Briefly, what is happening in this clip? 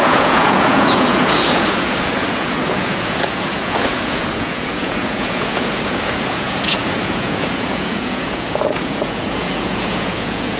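A vehicle passing by.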